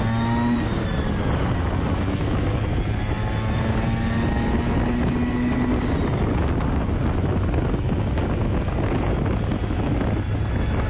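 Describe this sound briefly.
Vespa PX two-stroke engine, fitted with a VMC 177 cylinder kit and a Polini box exhaust, accelerating hard through the gears, its note rising. Wind noise on the microphone builds with speed.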